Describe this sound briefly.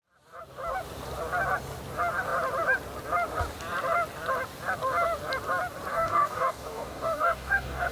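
Many geese honking.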